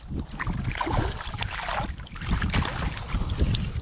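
A hooked fish thrashing and splashing at the water's surface close by, then water sloshing as it is scooped into a landing net. There is a steady rumble of wind on the microphone underneath.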